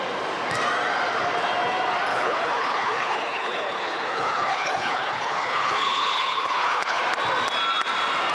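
Loud din of a busy volleyball gym: many girls' and spectators' voices calling and shouting over one another, with a few sharp thumps of balls being hit or bouncing on the court.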